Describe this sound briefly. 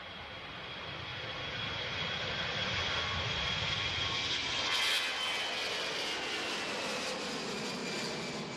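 Airbus A320-family twin-jet engines at take-off power as the airliner climbs out overhead.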